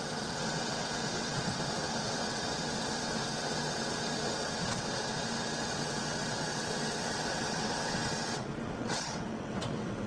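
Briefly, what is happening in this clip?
Tsugami BU26-SY Swiss-type CNC lathe running a machining cycle: a steady, loud whirring hiss.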